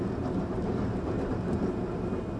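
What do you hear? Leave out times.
Taiwan Railway EMU700 electric commuter train running, heard from inside the car.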